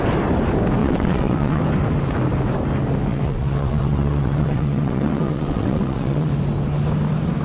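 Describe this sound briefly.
Kawasaki Ultra 310 jet ski's supercharged four-cylinder engine running under way.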